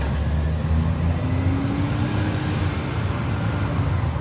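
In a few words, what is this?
garbage truck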